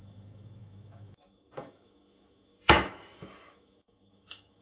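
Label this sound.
kitchenware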